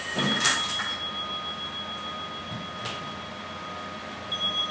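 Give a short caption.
Blade mSR micro RC helicopter's electric motors whining, the pitch wavering as it flies.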